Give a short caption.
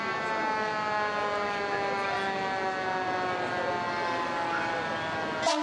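A fire engine's mechanical siren winding down: one long tone with many overtones, falling slowly and evenly in pitch.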